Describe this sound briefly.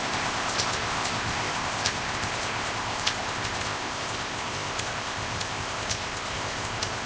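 Rain falling steadily: an even hiss with irregular sharp clicks of drops striking.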